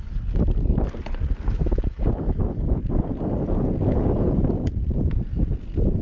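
Yeti SB6c mountain bike rolling fast over dirt and gravel: tyres rumbling on the ground, with sharp clicks and rattles from the bike over bumps, and wind buffeting the microphone.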